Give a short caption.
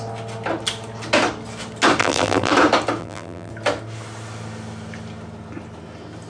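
Water splashing and dripping in a plastic developing tray as a wet pigment tissue is lifted and handled, with scattered knocks against the tray over a steady low hum.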